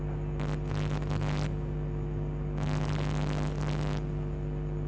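Low, steady electrical hum in the recording, with two faint soft hisses about a second long each.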